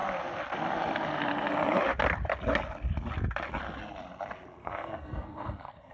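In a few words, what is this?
skateboard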